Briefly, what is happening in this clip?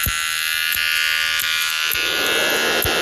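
Barber's electric hair clippers buzzing steadily, with frequent sharp clicks throughout. A low hum comes and goes.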